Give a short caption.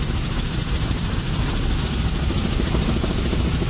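Helicopter running steadily: a loud, constant engine-and-rotor drone with a steady high hiss over it.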